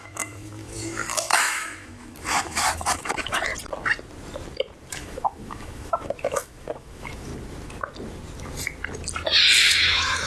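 Clinks, taps and rustles of dishes and food being handled at a table. Near the end comes a louder rustling noise lasting about a second.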